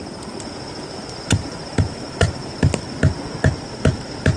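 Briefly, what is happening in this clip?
Insects buzzing steadily at a high pitch.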